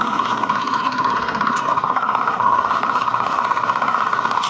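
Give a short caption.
Two-wheel walking tractor engine running steadily with a fast knocking beat as it pulls a plough through potato rows to lift the potatoes.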